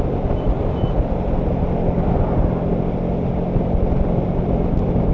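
1100cc V4 motorcycle engine running steadily while cruising at about 50 mph in a high gear, under a steady rush of wind and road noise.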